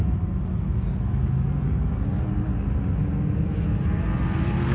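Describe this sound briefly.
Sand car engines accelerating hard.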